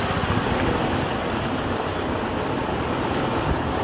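Steady low rumble of a car driving slowly, engine and tyre noise with no change in pace.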